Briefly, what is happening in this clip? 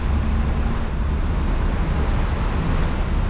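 City street traffic at an intersection: cars and a bus passing and turning over a steady heavy low rumble.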